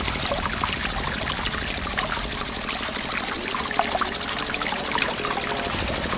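Steady stream of water pouring from a thin plastic hose and splashing onto a toy tractor and sand, with small trickling spatters throughout.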